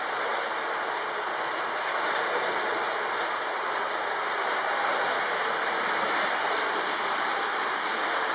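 Trix HO-scale GG1 model electric locomotive running on the layout with no sound decoder: a steady, even hiss of its motor and of the wheels rolling over the rails.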